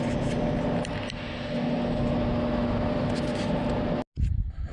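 A machine running steadily with a low hum and a rushing noise, with a couple of sharp ticks, cutting off suddenly about four seconds in; after it come fainter sounds and a thump.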